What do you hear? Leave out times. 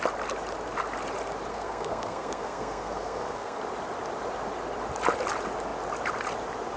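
River water running steadily.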